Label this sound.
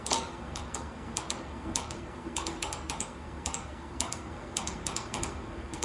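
phone typing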